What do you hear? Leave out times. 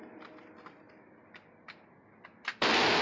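Rapid strings of gunfire from AR-15-style guns in an indoor range, the shots coming in fast runs of many rounds. The runs are separated by a few pauses with only scattered single shots.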